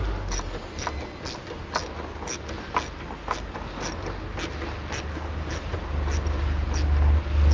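Hand ratchet clicking about twice a second as it tightens a worm-drive hose clamp on a transmission cooler hose. A low hum underneath grows louder near the end.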